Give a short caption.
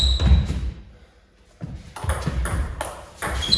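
Table tennis ball being struck by bats and bouncing on the table in a rally.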